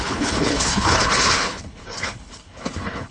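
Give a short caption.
Camp gear being handled and packed up by hand.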